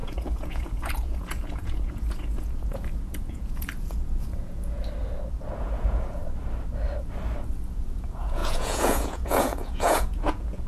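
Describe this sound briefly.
Close-miked chewing of malatang: wet mouth clicks and chewing sounds throughout.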